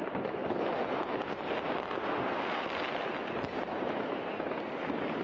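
Many fireworks and firecrackers going off at once, blending into a steady, dense crackle of pops with no single bang standing out.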